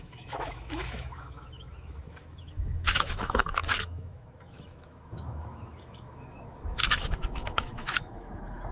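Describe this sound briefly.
Intermittent scrapes and clicks of handling on a plastic paddle boat, in short clusters over a low steady rumble, as a bite is worked.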